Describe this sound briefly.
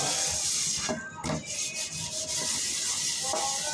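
Stainless steel plate being scrubbed by hand while dishwashing.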